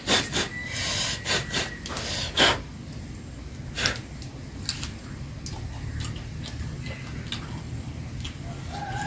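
Small wood fire crackling faintly under roasting corn cobs, with a cluster of sharp snaps in the first three seconds and another about four seconds in, then only a low hum. A bird calls briefly near the end.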